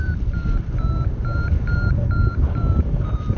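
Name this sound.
variometer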